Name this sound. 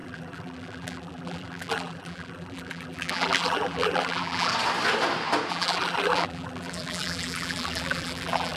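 egg cracking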